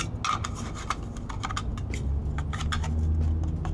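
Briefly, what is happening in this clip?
A 3D-printed PLA mount scraping and clicking as it is pushed down over a helicopter's metal ballast box, its plastic wings spreading to snap over the rivet heads.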